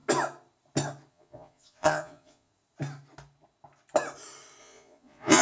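A man coughing in a string of sharp, separate coughs, with a long breathy rasp about three and a half seconds in and the loudest coughs near the end.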